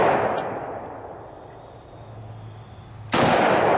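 Ruger Mini-14 rifle in .223 firing outdoors. The echo of one shot fades away over the first second and a half, and a second sharp shot comes about three seconds in, its echo dying off the same way. A faint tick follows each shot.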